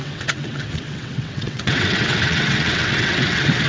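Boat's engine running steadily, with a few light knocks of poles and gear on the wooden deck. About two seconds in, a louder steady rushing noise sets in abruptly.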